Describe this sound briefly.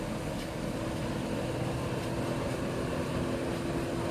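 New Holland 8070 combine harvester running steadily while harvesting rice, its engine and threshing machinery giving a continuous hum with a steady whine, broken by a few faint knocks.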